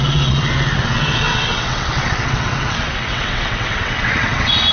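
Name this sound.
road traffic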